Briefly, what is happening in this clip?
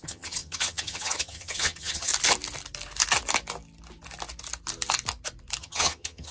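Foil Pokémon booster pack crinkling and tearing as it is opened by hand: a dense run of irregular crackles and rustles.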